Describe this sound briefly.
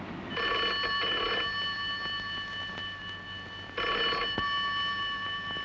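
A telephone bell ringing repeatedly for an incoming call that goes unanswered for a while.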